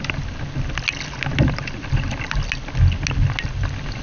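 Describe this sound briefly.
Choppy water slapping and sloshing against a plastic sit-on-top kayak (Ocean Kayak Trident 13).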